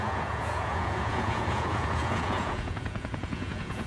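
Steady rumbling of a vehicle in motion. About two-thirds of the way in it changes to a rapid, even pulsing.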